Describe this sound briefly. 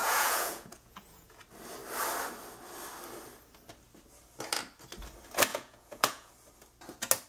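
Plastic bottom case of a laptop being worked loose: three short stretches of scraping and rubbing of plastic.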